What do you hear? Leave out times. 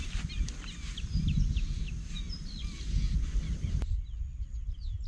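Wind rumbling on the microphone, with many small birds chirping and whistling in the background.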